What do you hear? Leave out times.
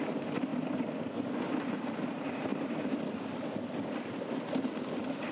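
Dog sled running over snow behind a husky team: a steady scraping hiss of the runners with many small knocks and rattles from the sled.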